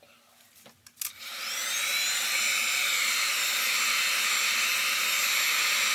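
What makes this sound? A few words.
hot-air dryer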